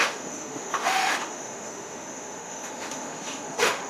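Rustling and knocking of a compound bow being picked up and handled, with a brief hiss about a second in and a sharp knock near the end. A steady high-pitched tone runs underneath throughout.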